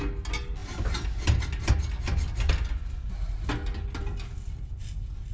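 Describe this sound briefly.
Steel exhaust pipe being pushed and twisted onto a truck's mid-pipe: irregular metal scraping and rubbing with scattered knocks.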